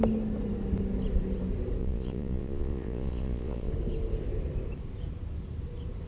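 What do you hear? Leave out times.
Outdoor river ambience: a steady low rumble with faint, scattered bird chirps.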